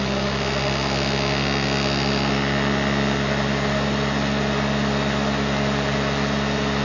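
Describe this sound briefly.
Small electric fan motor of a homemade cardboard air cooler running at steady speed, an even hum with a light airy hiss.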